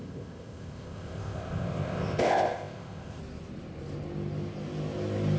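Low rumble of a motor vehicle engine running in the background, growing louder near the end, with one brief loud scrape about halfway through.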